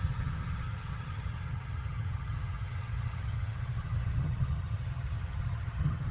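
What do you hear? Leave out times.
A motor vehicle engine idling steadily with a low rumble.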